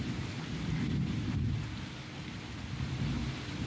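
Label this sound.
thunderstorm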